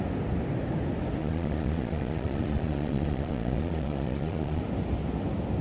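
Ocean surf breaking offshore and washing over a flat sandy beach, a steady rush with no single wave standing out, with wind buffeting the microphone.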